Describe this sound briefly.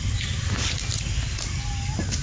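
A few short macaque calls.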